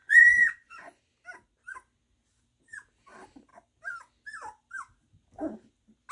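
Goldendoodle puppies about two and a half weeks old making high-pitched cries, the young pups just learning to use their voices. Two loud squealing cries come at the start and two more near the end, with short faint squeaks and whimpers in between.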